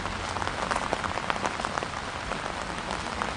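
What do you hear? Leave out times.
Steady rain falling, with many close individual drops pattering.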